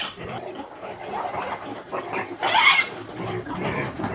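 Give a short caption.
Pigs squealing in a string of about five harsh cries.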